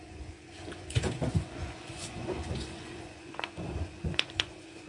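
Scattered light clicks and knocks of hands working at a tin of condensed milk, trying to open it without success, over a faint steady hum.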